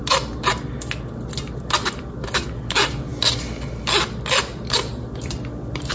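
Metal spoon scraping and tapping against a fine wire-mesh strainer as mashed yautía is pressed through it: short, irregular scrapes, about two a second.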